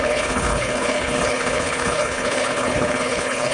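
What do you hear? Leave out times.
Luxel electric hand mixer running steadily, its beaters whipping egg whites into meringue.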